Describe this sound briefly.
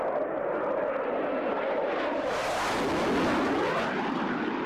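Jet aircraft making a low pass overhead.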